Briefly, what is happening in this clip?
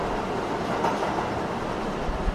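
Battery-powered Tomy Plarail toy train running on blue plastic track: a steady whirring.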